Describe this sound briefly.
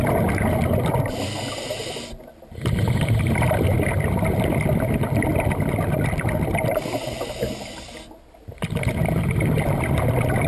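Scuba diver breathing through a regulator underwater.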